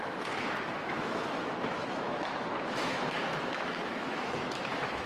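Ice hockey play in an indoor rink: skate blades scraping the ice and scattered sharp clacks of sticks and puck over steady arena noise.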